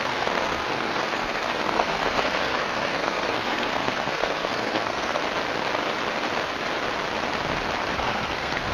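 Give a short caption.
Heavy rain falling steadily, an even hiss with no thunderclap standing out.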